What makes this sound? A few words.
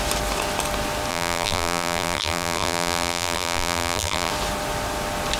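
screwdriver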